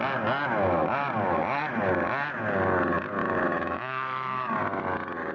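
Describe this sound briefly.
Magnum 57 RC boat's motor running at speed, its pitch swinging up and down quickly over and over.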